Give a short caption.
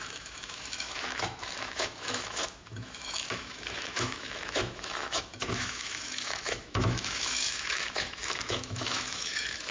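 Hands kneading and squishing glossy slime packed with plastic beads, foam cubes, sequins and glitter in a glass bowl: a constant, irregular run of sticky crackles, pops and small clicks.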